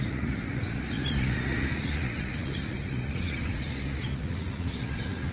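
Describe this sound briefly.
Open-air ambience with a steady low background rumble and scattered short bird chirps.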